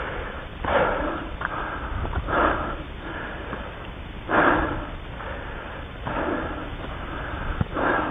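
A trail runner's heavy breathing, close to the microphone: five hard, breathy exhales about every two seconds, the loudest about halfway through.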